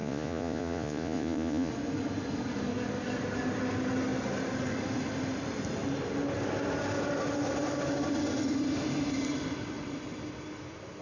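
An ER9M electric multiple unit passing close by, with a steady rolling rumble of wheels on rail and a humming drone from its motors. It is loudest about eight and a half seconds in, then fades away over the last few seconds as the end of the train goes by.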